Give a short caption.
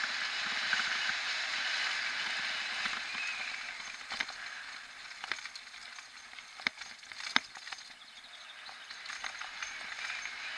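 Bicycle tyres rolling on rough concrete.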